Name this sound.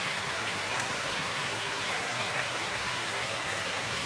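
stream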